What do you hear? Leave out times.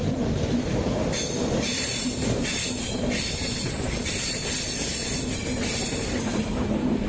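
Express passenger train running on the rails: a steady rumble with wheels clacking over rail joints and squealing now and then.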